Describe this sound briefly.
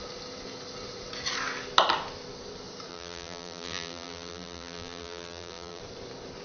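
Cassava-leaf soup simmering quietly in a wok, under a steady faint hum. A few brief clicks and scrapes of stirring and handling the pan stand out.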